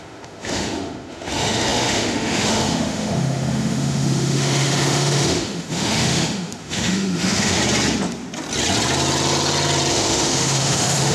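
Off-road SUV's engine revving up and easing off repeatedly under load, the pitch rising and falling with a few short breaks. It is loudest and most sustained near the end.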